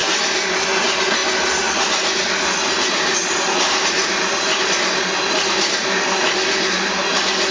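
Freight train of loaded aggregate cars rolling by, a steady loud rumble and rattle of steel wheels on the rails.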